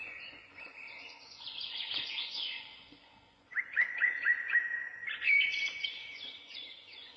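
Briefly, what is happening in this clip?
Small songbirds chirping in quick repeated calls.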